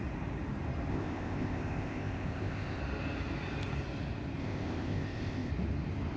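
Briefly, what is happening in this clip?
Double-stack container train cars rolling past.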